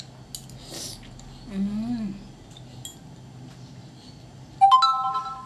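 Metal spoon and fork against a ceramic bowl: a few light taps, then a sharp clink about four and a half seconds in that rings for about a second. A brief voiced hum about one and a half seconds in.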